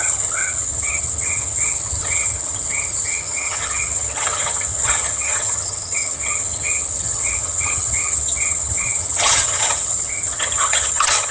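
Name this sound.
insects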